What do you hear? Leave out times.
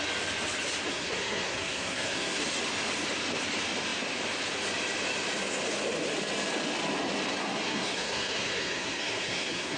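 An empty coal train passing.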